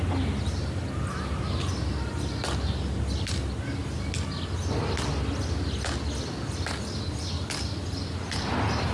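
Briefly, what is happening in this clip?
Garden ambience: small birds chirping on and off over a steady low rumble, with scattered sharp clicks.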